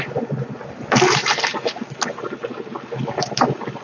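TaoTronics handheld fabric steamer with its water boiling and bubbling inside. There are handling clicks and a short rushing burst about a second in.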